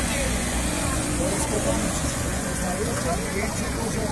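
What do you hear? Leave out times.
A boat's engine running with a steady low hum under passengers' background chatter.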